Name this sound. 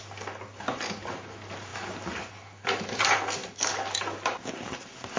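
packing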